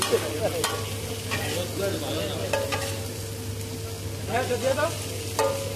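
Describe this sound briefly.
Metal spatula scraping and clacking on a flat griddle, stir-frying chicken with onions and chillies, over a steady sizzle of hot oil. The spatula strokes come as repeated sharp clacks and scrapes.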